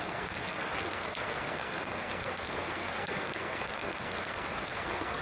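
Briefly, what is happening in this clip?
Rain falling, a steady hiss with scattered close drops clicking.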